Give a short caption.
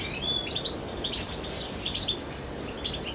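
A flock of European goldfinches twittering, with many short, high chirps and curling call notes overlapping without a break.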